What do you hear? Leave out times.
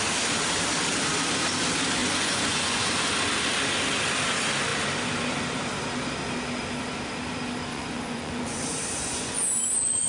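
Train running through the station, a loud steady rush of rolling noise.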